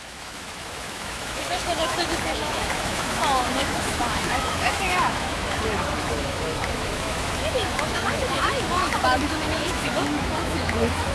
neoscenes: walking the water fountain